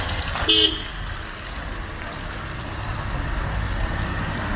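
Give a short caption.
Road traffic.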